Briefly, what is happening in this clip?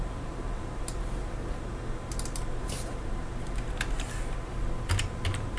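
Computer keyboard typing.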